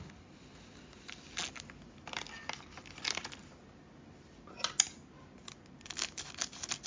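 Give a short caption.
A clear plastic card wrapper crinkling and being torn open by hand, in a run of short, irregular crackles.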